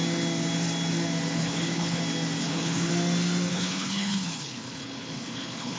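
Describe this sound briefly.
Electric sander with a dust-extraction hose running steadily on an MDF board.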